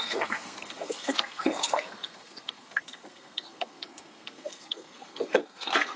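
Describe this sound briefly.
Small waves slapping and splashing against the hull of a small fishing boat, in irregular knocks.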